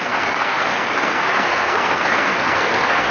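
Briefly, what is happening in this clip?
Snooker audience applauding a player's break of 70.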